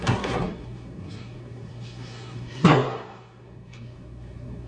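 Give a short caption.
A few dull thumps and knocks from cardboard packaging being carried off and set down.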